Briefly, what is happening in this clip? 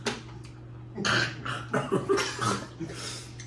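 Scattered short coughs and throat noises from a man whose mouth is burning from very hot sauce.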